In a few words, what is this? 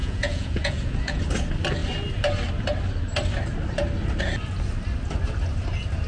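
spatula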